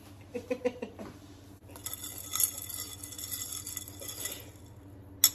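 Metal spoon stirring ice cubes in a tall glass, the ice and spoon clinking and rattling against the glass, with a sharp clink near the end.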